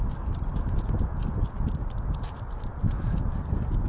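Footsteps of a person walking on pavement, a series of soft irregular thumps over a steady low rumble of wind on the microphone.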